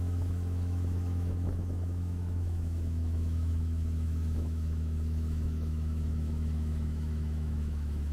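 Motorboat engine running at a steady speed: a loud, even, deep drone that holds its pitch.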